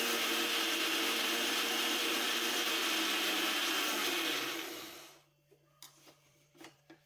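Electric mixer grinder running at full speed, grinding coconut with a little water to a coarse, crushed consistency. It is switched off about four and a half seconds in and the motor spins down, followed by a few light clicks.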